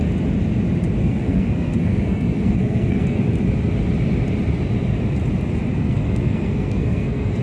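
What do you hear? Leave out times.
Steady cabin noise inside a passenger jet on its descent: a low, even rumble of engines and airflow with a faint steady hum.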